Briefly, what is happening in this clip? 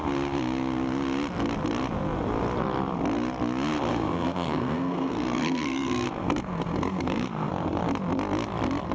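Sport quad (ATV) engine at racing load, its pitch rising and falling over and over as the rider works the throttle and gears, heard close-up from the rider's helmet-mounted camera.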